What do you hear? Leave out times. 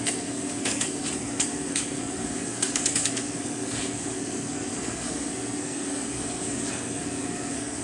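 Lever chain hoist (come-along) ratcheting in rapid clicks as its handle is pumped, tensioning chains that pull a damaged car body back into shape.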